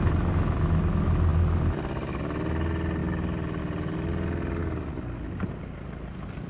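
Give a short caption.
Outboard motor pushing a small aluminium dinghy along underway, with water noise.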